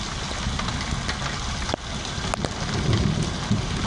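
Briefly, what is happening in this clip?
Floodwater rushing across a paved driveway and pouring into a gap between lifted paving slabs: a steady rushing noise.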